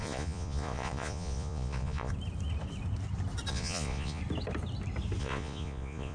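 Goats bleating, with scattered sharp knocks and clicks.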